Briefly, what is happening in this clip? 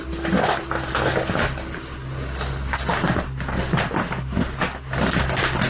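Irregular crinkling and rustling of a clear plastic escape hood handled by gloved hands, with small crackles, over a faint steady low hum.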